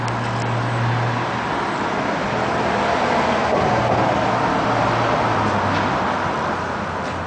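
Road traffic noise: a motor vehicle running with a low steady hum, with two short squeaks near the middle.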